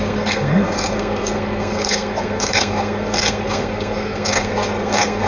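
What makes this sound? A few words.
scissors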